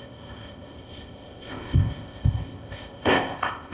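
Wooden rolling pin rolling out a floured dough sheet on a countertop: soft rubbing strokes, two dull knocks about two seconds in, then one sharp clack a little after three seconds, followed by a few lighter taps, as the pin is set down on the counter.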